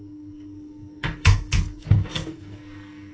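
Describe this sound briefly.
Mirrored bathroom cabinet doors being opened and shut.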